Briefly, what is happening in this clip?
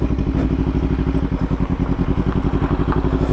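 Motorcycle engine running as the bike rides along.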